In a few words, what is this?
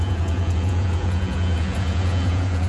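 freight train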